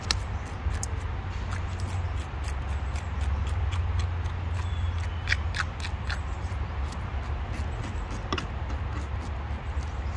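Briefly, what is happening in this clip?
A white bass being scaled on a plastic cutting board.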